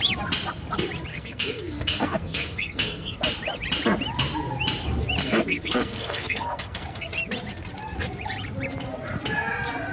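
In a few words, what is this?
goslings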